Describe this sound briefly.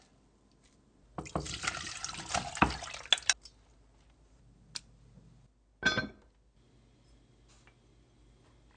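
Kitchen prep sounds in sequence. Kitchen scissors snip through shredded dried pollock in a run of short clicks, and a tap runs in several stretches.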